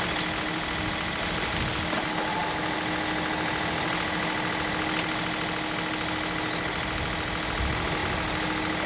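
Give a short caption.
John Deere 2038R compact tractor's diesel engine running steadily under backhoe work, with a few brief knocks as the bucket digs muck and lily pads.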